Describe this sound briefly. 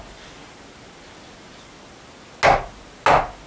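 Hammer driving nails through a wooden stick coat rack into a wall.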